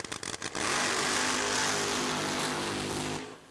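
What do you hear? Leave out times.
Supercharged nitro-burning V8 of a Top Fuel-class funny car idling with a loud, rough, rapid rattle.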